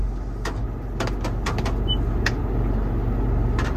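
Low steady hum inside a car cabin, with scattered irregular light ticks, several close together in the first half and a pair near the end.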